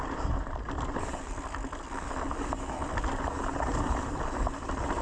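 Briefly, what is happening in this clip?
Mountain bike rolling down a leaf-covered dirt trail: continuous tyre and bike noise with wind rush on the microphone.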